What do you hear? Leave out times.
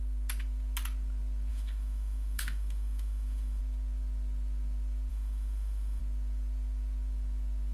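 Computer keyboard typing: clusters of separate keystrokes.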